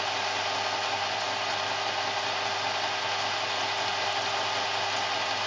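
Harrison M300 metal lathe running under load, a 20 mm shank Glanze indexable turning tool taking a 7 mm deep cut in 6061 aluminium bar: a steady machine hum with cutting noise. The chips come off in long unbroken curls rather than breaking.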